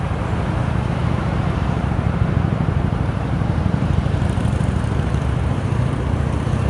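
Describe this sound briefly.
Distant diesel train engine running steadily: a low, even hum under outdoor background noise.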